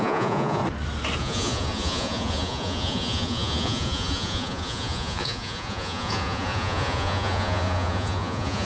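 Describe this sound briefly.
Raw sound of BMX street riding: bike tyres rolling on concrete and pavement, with a few sharp knocks and clanks as the bike hits rails, walls and the ground.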